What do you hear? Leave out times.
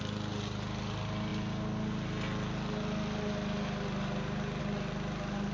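Honda self-propelled lawn mower's four-stroke engine running steadily under load while mulching buffalo grass.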